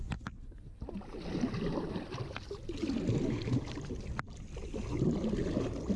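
Wooden paddle strokes pulling through the water beside a small boat, a swish and splash about every two seconds, with one sharp click about four seconds in.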